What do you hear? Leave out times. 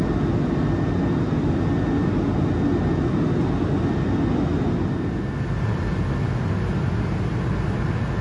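Steady cabin noise of an Airbus A220-300 in flight, heard from inside the cabin.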